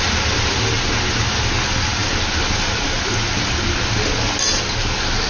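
Chopped tomatoes and grated carrot sizzling steadily as they fry uncovered in a nonstick kadai, cooking off their juices until soft. One short knock is heard about three-quarters of the way through.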